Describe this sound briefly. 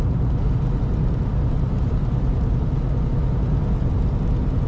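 Steady drone of a truck's engine and tyres on a wet highway, heard from inside the cab, with a low rumble and a few faint steady hums above it.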